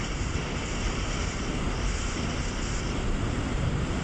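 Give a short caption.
Jet ski running at speed: a steady engine drone mixed with rushing water and spray from the wake, heavily buffeted by wind on the microphone.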